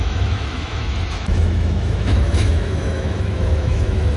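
Steady low rumble of a city tram running, heard from inside the car. About a second in it gives way to city street traffic noise, with two sharp clicks shortly after.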